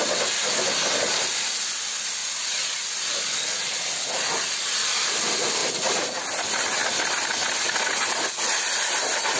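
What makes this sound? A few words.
pressure washer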